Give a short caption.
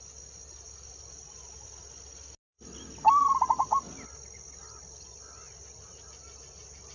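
Zebra dove (perkutut) cooing.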